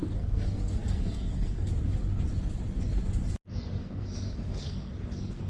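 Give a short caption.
Street ambience.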